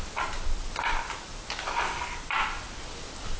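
About five faint, short clicks, irregularly spaced half a second to a second apart: dice being handled and set in the hand before a throw.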